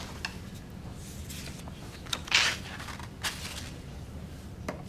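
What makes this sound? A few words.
room tone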